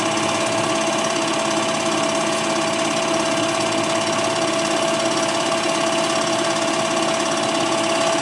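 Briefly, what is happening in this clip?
Home-movie film projector running: a steady mechanical whirr and hum from its motor and film transport.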